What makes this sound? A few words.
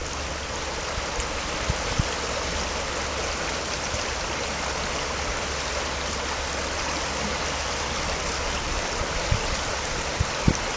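river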